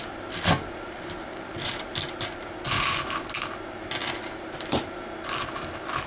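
Small decorative stones clinking and shifting in a small cup as a succulent is pushed in among them, with two sharp knocks, about half a second in and about four and a half seconds in.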